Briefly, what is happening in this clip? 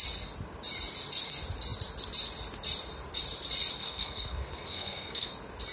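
Insect chirping.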